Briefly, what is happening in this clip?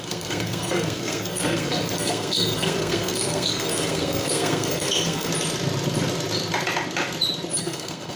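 Sewing machine stitching a seam through fabric.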